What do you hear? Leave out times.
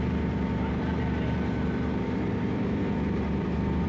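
Pulverizer-type atta chakki flour mill with a cyclone system, running steadily while it grinds wheat into flour. It makes a loud, even machine drone with a constant hum and does not change.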